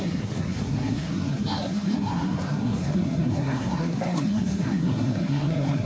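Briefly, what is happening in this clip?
Steady low rumble of a passenger train running, heard from inside the carriage as it pulls into a station, with people's voices faintly in the background.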